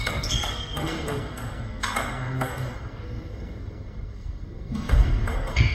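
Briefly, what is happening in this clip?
Table tennis rally.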